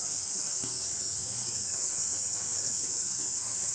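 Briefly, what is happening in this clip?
A steady, high-pitched chorus of insects, unbroken and even.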